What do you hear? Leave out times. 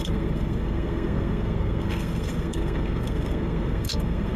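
Steady low hum of a car, heard inside its cabin, with a few scattered sharp clicks and crunches from eating crispy fried chicken.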